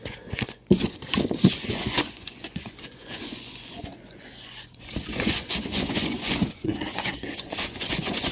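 Cardboard shipping box and its cardboard grid divider insert being handled and pulled out: irregular scraping, rustling and crinkling with many small knocks.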